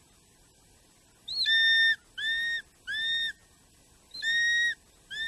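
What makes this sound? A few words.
hawk-eagle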